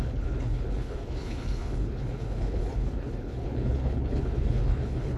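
Car driving along a road: a steady low rumble of engine and road noise.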